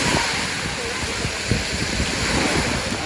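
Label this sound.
fountain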